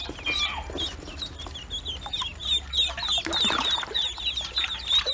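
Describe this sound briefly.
A group of Pekin ducklings peeping rapidly and continuously while they paddle and splash in a metal basin of water.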